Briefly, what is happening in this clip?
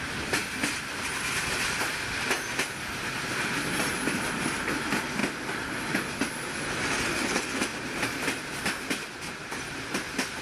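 Passenger train carriage running at speed, its wheels clattering irregularly over rail joints under a steady rumble.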